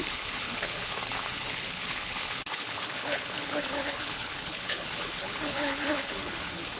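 Steady hiss with a few short, soft clicks as cherry tomatoes are sliced against a curved floor-held blade; from about halfway through, a fly buzzing close by, its pitch wavering.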